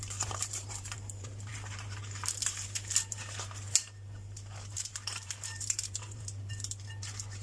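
Greasy, charred baking paper crinkling and rustling in irregular crackles as meat is pulled out of it with tongs, with a sharp click about four seconds in. A steady low hum runs underneath.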